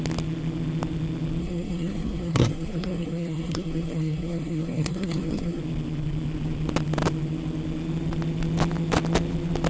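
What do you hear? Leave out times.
Quadcopter's electric motors and propellers buzzing steadily in flight, a low hum with a thin high whine on top. Occasional clicks and crackles break through.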